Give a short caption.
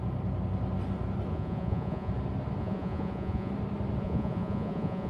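Scania CN94UB Omnicity bus's diesel engine heard from inside the passenger saloon while the bus is under way.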